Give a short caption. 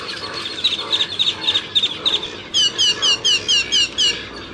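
Wild birds singing over a steady background chorus of calls.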